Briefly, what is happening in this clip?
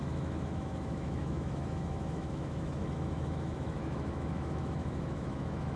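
Helicopter engine and rotor running steadily in flight, a constant low drone with no change in pitch or level.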